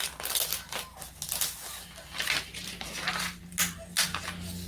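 Paper and cardstock being handled: soft rustling and crinkling, with two sharp clicks about four seconds in.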